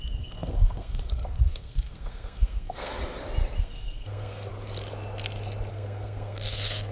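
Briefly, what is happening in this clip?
Fly line and hands being worked close to the microphone: rustling, bumps and short clicks as line is stripped and handled.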